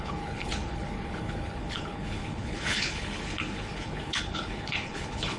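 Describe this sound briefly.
Wet, sticky chewing and lip smacking of a mouthful of raw honeycomb and beeswax: scattered short smacks.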